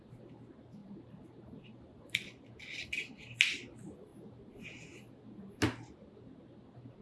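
A recurve bowstring being handled with nitrile-gloved hands: a few short, sharp rustles and clicks of the string and gloves from about two to four seconds in, then one sharp tap near six seconds.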